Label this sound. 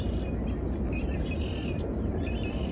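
birds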